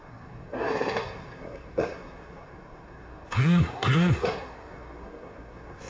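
A man sips from a mug with a short slurp about half a second in, then clears his throat twice in quick succession near the middle; the two throat clears are the loudest sounds.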